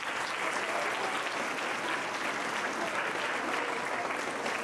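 Audience of schoolchildren applauding: dense, even clapping at a steady level.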